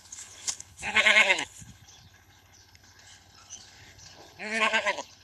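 Goat bleating twice, about three and a half seconds apart, each a short quavering call.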